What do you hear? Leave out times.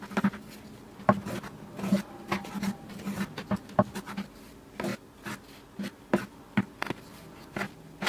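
Knife cutting through the crisp baked crust of a sesame-topped pastry in an aluminium tray: a run of small, irregular crackles and scrapes.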